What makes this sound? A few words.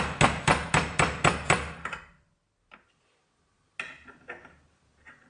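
hammer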